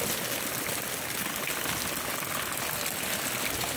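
Steady splashing and pattering of seawater and small fish as a fishing net is hauled aboard, with a few faint clicks.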